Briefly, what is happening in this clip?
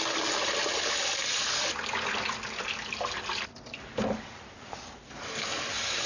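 Kitchen tap running into a pot of cooked rice vermicelli noodles in a stainless steel sink as they are rinsed.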